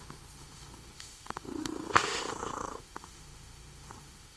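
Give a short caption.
Domestic cat purring loudly close to the microphone.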